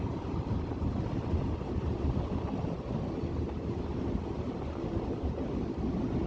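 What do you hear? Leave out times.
State Railway of Thailand passenger train running on the rails, heard through an open carriage window: a steady rumble of wheels and rushing air.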